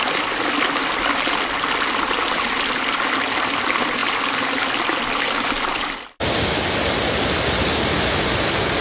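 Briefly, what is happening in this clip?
Water rushing steadily over a weir's sloping concrete spillway.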